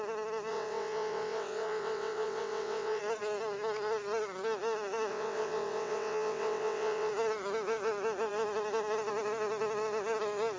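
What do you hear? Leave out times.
Housefly buzzing in flight.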